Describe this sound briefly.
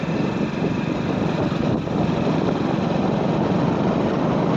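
Small commuter motorcycle's engine running steadily while riding, with wind buffeting the microphone.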